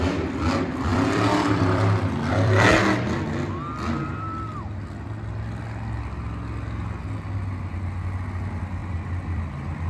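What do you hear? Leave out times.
Monster truck's supercharged V8 revving hard in repeated surges, rising and falling in pitch as the truck drives and jumps the dirt course.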